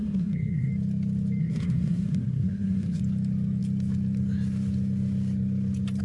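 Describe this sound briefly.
An idling vehicle engine.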